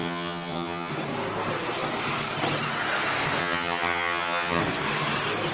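A pack of 1/10-scale electric RC buggies racing on a clay track. There is a steady wash of tyre and drivetrain noise, and a high motor whine comes and goes as cars pass.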